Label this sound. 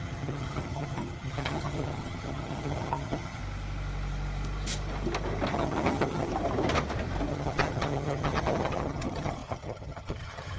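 truck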